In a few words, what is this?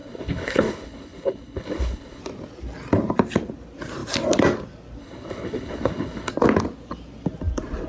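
slime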